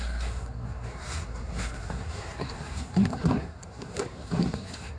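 Cardboard shipping box being opened and a shoe box pulled out of it: cardboard rubbing and knocking, with two loud thumps close together a little past three seconds in and a few softer knocks after.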